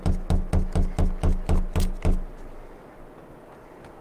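Rapid knocking on a window pane, about four knocks a second, stopping a little over two seconds in.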